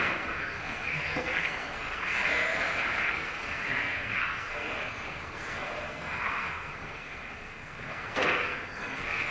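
1:10 electric touring cars racing on a carpet track: the whine of their electric motors and the hiss of tyres swelling and fading as they accelerate and brake through the corners, with short rising whines on the straights.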